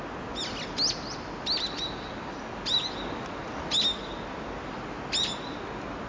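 A small bird giving about six sharp chirps at irregular intervals, each a quick downward sweep that ends on a short held note, over a steady low background noise.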